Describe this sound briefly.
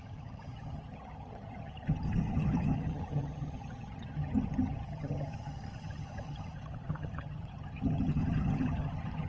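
Open-circuit scuba breathing heard underwater.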